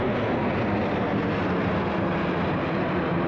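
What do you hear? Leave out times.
Iberia Airbus A350-900's Rolls-Royce Trent XWB jet engines at climb power as the airliner passes overhead after takeoff: a loud jet roar.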